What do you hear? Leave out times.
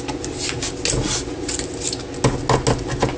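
Hands handling and pressing small punched paper circles onto card stock on a cutting mat.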